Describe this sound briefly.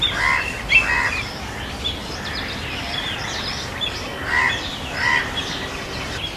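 Outdoor birdsong: a dense, steady chatter of small birds chirping.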